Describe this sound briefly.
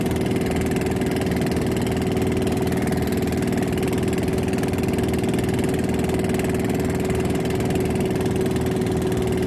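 Tianli 30 hp boat engine in a wooden pompong running steadily at speed, not yet at full throttle, its pitch holding constant, with water spraying and rushing along the hull.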